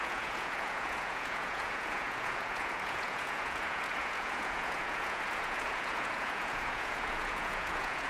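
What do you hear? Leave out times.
Concert-hall audience applauding steadily.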